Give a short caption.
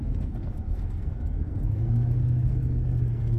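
Car driving at road speed, heard from inside the cabin: a steady low rumble of engine and tyres.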